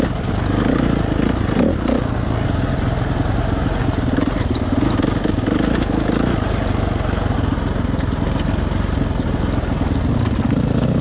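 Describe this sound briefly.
Dirt bike engine running steadily at low, shifting throttle, heard from on the bike, with clatter and scraping as the tyres and chassis go over rocks.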